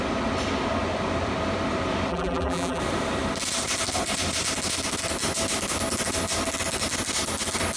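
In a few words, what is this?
welding arc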